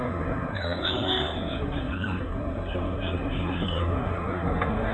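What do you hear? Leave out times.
Birds calling over and over in short, arched chirps.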